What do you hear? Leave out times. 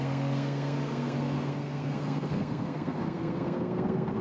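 Sport motorcycle engine at full track pace, its note rising and falling as the rider accelerates, shifts and brakes.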